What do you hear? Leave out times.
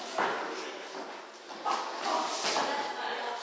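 Voices talking and calling out in a large echoing gym hall, with the sharp thuds of boxing gloves and feet on the ring canvas during sparring, several of them standing out over the voices.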